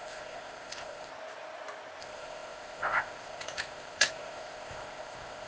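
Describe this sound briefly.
Small metal clicks and clinks from a wrench and a Saito FA-45 model engine being handled on a bench mat, over a faint steady hum.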